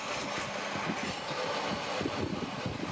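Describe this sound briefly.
Pedestal drill press running and drilling into cast aluminium motor end housings: a steady motor drone with the noise of the bit cutting metal, and a few short sharp knocks along the way.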